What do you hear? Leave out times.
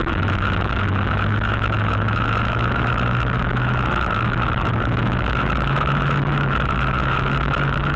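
Dirt-track race car's engine heard from inside the car, loud and continuous, its pitch climbing and dropping several times as the car accelerates and lifts off. A steady hiss runs underneath.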